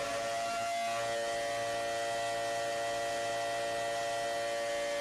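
Civil defense warning siren holding a steady wail, one loud sustained tone rich in overtones.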